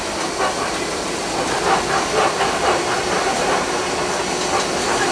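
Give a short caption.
Safari truck driving over a rough dirt track: steady engine and road noise, with the body rattling and clattering over the bumps.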